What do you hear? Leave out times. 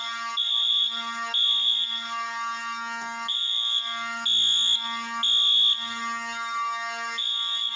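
Wheelock fire alarm horns sounding together: a loud, buzzy horn tone with a high part that pulses in quick repeating blasts.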